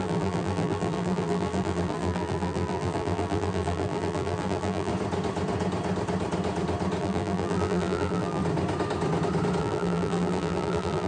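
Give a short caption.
CNY E900 computerized embroidery machine stitching a test design: a fast, steady needle clatter over a motor whine that steps up and down in pitch now and then.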